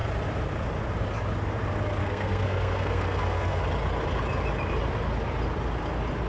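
Articulated lorry's diesel engine running close by, a steady low hum under traffic noise as the lorry and vans edge along the narrow street.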